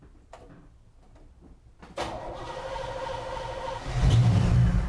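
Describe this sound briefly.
After a few clicks and a loud thump.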